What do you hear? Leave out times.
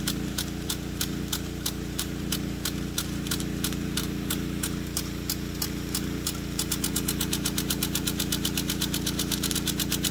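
Weathertec 10-67 brass impact sprinkler, with a 1/4-inch drive nozzle and a 7/32-inch spreader nozzle, running under pump pressure.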